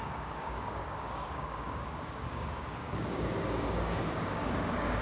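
Steady background rumble of road traffic, stepping up in level about three seconds in.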